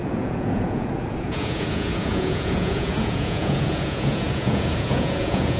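A low, steady rumble, then about a second and a half in a steady hiss of compressed-air spray guns spraying glaze onto ceramic wash-basin pedestals starts abruptly.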